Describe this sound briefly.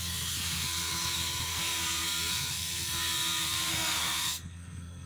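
Bench grinder running with a steel knife blade pressed against its wheel.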